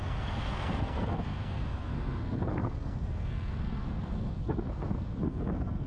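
Car driving slowly, a steady low road and engine rumble, with wind gusting on the microphone a few times.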